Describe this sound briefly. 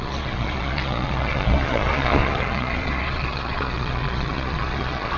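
Tow vehicle's engine running steadily at low revs, with a few sharp knocks now and then.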